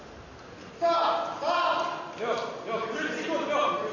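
About a second of quiet hall ambience, then a man's voice talking or calling out in a large hall, in short phrases, until the end.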